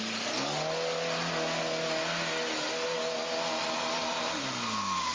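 Off-road vehicle's engine revving up, held at high revs for a few seconds, then dropping back near the end.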